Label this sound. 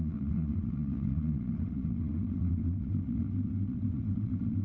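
car engine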